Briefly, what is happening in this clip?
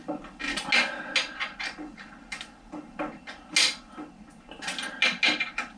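BMX handlebars being twisted by hand in the stem clamp: irregular light clicks, knocks and rubbing of metal parts.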